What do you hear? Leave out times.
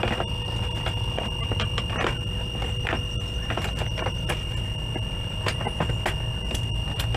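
Scattered clicks and knocks of a CRT television's plastic back cover being handled and fitted into place.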